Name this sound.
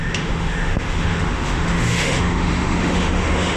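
metal parts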